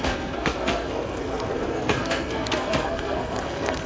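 Several voices talking and calling out over a steady noisy background with frequent short clicks and knocks.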